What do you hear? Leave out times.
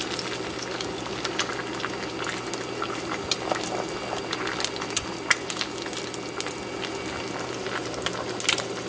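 Two eggs frying in oil in a stainless steel pan: a steady sizzle, dotted with frequent small pops and crackles.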